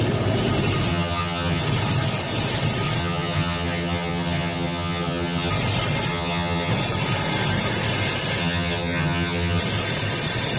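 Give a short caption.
Spring end grinding machine grinding the ends of steel coil springs held in its rotating carrier plate: a loud, steady grinding hiss over the machine's running hum.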